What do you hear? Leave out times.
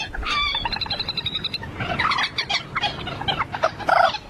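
Common moorhens calling over and over.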